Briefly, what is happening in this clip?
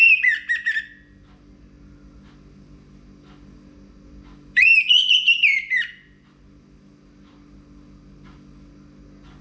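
Caged orange-headed thrush singing.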